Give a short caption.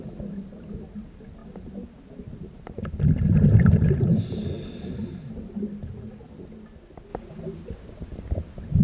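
Scuba diver breathing through a regulator underwater.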